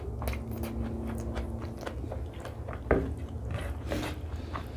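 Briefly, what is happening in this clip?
Close-miked eating sounds of rice and egg curry eaten by hand: chewing and mouth clicks, with fingers mixing rice on a plate.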